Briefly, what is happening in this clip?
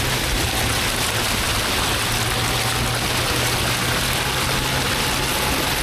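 A small river boat's motor running steadily under way, over a constant hiss of water and wind.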